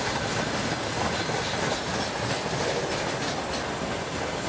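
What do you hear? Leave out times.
2TE10UK diesel locomotive's 10D100 two-stroke diesel engines running hard as it approaches and passes. Just after it passes.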